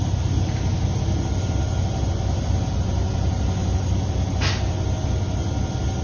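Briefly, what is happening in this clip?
A steady low mechanical hum with three brief sharp clicks spread through it.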